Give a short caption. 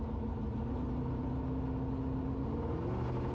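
V8 engine of a Ford Ranger drag truck idling, heard from inside the cab.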